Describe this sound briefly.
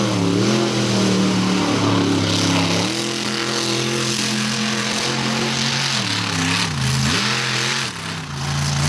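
Mega truck engine revving through a mud pit.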